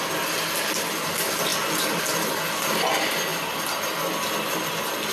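Bathroom sink tap running steadily into the basin while a puppy is rinsed under it, with a brief louder sound about three seconds in.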